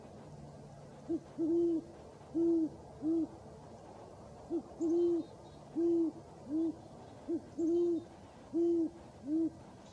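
Great horned owl hooting: three series of four deep hoots, each series starting with a quick short note, then two longer hoots and a shorter last one, repeated about every three seconds.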